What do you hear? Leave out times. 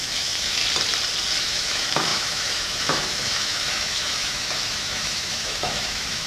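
Cumin seeds, green chillies and freshly grated ginger sizzling in hot mustard oil in a kadhai: a steady frying hiss, with a few light scrapes and taps from a wooden spatula stirring them.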